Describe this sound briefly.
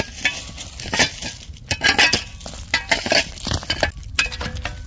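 Irregular knocks, clinks and scrapes of objects being handled, about a dozen over the stretch with quieter gaps between.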